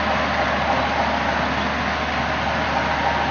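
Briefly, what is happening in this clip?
HO scale model freight cars rolling steadily along the track, a continuous even rolling noise, mixed with the steady hubbub of a busy exhibition hall.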